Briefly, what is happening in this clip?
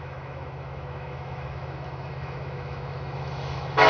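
Nathan K5LLA five-chime locomotive air horn sounding in three blasts.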